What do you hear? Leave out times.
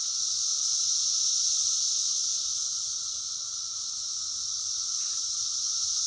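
Chorus of 17-year periodical cicadas.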